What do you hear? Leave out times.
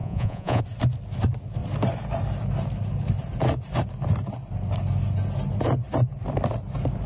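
Sledgehammer striking the top of a ground rod to drive it into the soil.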